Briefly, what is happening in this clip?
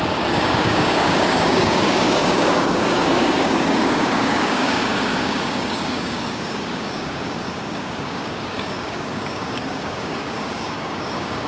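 Road traffic passing on a wet road.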